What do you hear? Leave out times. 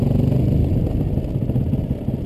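Yamaha WR450F's single-cylinder four-stroke engine running as the bike is ridden.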